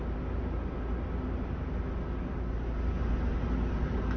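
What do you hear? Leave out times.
Steady hum and rumble inside a CTrain light-rail car, with faint steady whining tones from its running equipment.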